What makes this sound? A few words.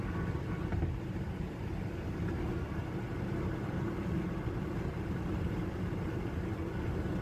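car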